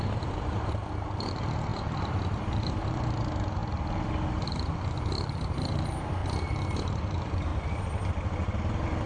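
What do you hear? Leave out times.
Motorcycle engine running under way, heard from a camera mounted on the bike, with steady road and wind noise as it rides through traffic.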